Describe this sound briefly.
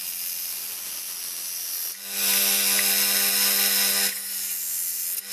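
Electric belt sander running with a steady motor hum, its abrasive belt grinding a zinc casting down to powder.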